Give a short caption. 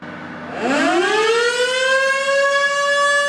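Federal Signal Model 2 fire-station siren being tested.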